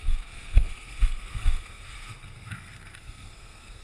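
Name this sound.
wind noise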